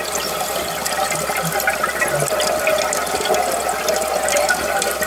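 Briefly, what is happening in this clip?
Underwater ambience.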